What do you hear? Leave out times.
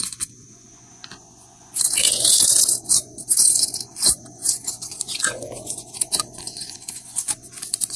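Glossy glitter slime being handled by hand, scooped out of a jar and stretched, giving sticky crackling clicks and small pops.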